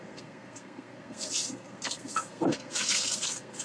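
Clear plastic bag crinkling as hands handle it, in two short spells about one and a half and three seconds in, with a light knock just before the second.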